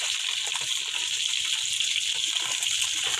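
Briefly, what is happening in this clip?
Small tengra fish sizzling as they fry in oil in a frying pan: a steady hiss with continual crackles.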